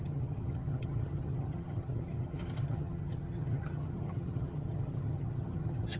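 Steady low hum of a car heard from inside its cabin, with a couple of faint small clicks.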